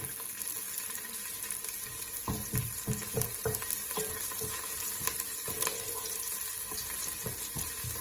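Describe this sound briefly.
Chopped shallots and garlic sizzling steadily in hot olive oil in a pot, with a wooden spoon stirring through them and scraping the pot now and then.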